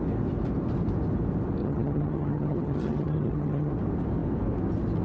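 Steady cabin noise inside an Airbus A320neo with CFM LEAP-1A engines: an even low rumble with a fainter hiss above it.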